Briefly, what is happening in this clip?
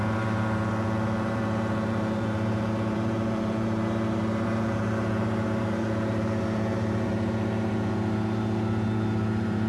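Caprice 21 ultralight's engine and propeller droning steadily in cruise flight, heard from inside the cockpit.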